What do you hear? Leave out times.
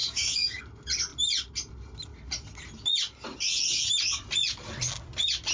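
Caged parakeets chirping and squawking in many short, high calls.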